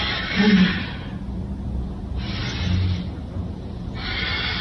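A woman taking deep, audible breaths in a long exhale-and-inhale rhythm, three breaths in all. The first and longest carries a short voiced grunt about half a second in.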